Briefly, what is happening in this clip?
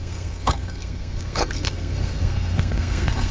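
A few sharp clicks and knocks as a shoe and hands meet the metal step and platform of a tree-climbing stick, over a steady low rumble that grows slightly louder.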